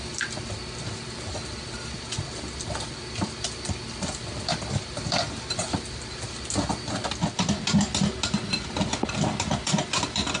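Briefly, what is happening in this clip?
Wire whisk beating batter in a glass bowl.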